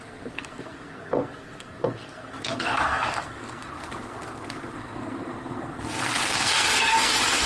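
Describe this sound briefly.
A small spoon clinking and scraping against a ceramic plate as an egg-yolk mixture is stirred.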